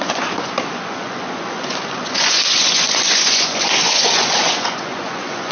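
Hands handling a small toy blind box and its packaging: a few light taps about half a second in, then rustling and crinkling for about two seconds.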